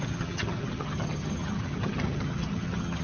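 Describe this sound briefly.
Outdoor background sound: a steady low hum.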